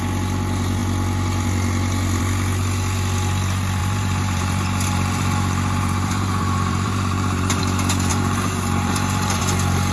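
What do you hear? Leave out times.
Engine of a Vermeer CTX100 stand-on mini track loader running steadily as it is driven over dirt.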